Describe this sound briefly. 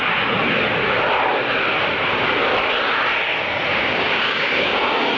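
AV-8B Harrier jet's Pegasus turbofan running steadily at high power as the jet flies slowly, gear down, in jet-borne hover.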